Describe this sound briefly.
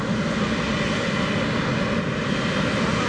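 Boeing 777-200F's GE90 turbofan jet engines running with a loud, steady rush.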